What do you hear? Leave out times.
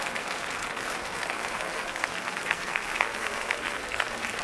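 Large crowd applauding in a town square.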